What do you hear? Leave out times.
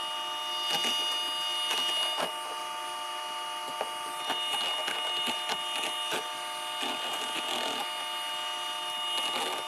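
Electric hand mixer running steadily with a whine on a slow setting, its beaters churning unflavoured gelatin into water in a plastic tub, with scattered clicks throughout.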